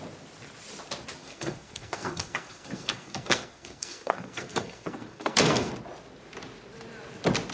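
Scattered footsteps and wooden knocks of people moving about, with a heavy door bang about five and a half seconds in and another thump near the end.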